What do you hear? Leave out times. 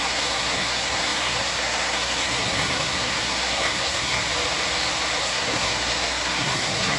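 Steady hiss with a faint low hum: background room tone of the ROV live audio feed, with no distinct sound events.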